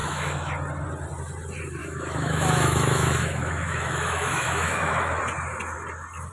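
Komatsu hydraulic excavator's diesel engine running steadily under load, rising louder for about a second around two and a half seconds in as a loaded bucket is lifted and swung.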